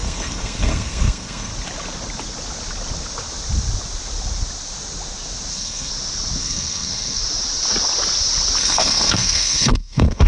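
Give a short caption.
Fast, high river current rushing past a kayak: a steady hiss of moving water over a low rumble.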